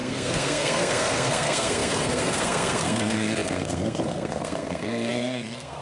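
Mitsubishi Lancer Evolution rally car at full throttle on a gravel stage: its turbocharged four-cylinder engine revs up and drops back again and again through gear changes, over the hiss of gravel thrown from the tyres. Near the end it fades and a second rally car's engine takes over.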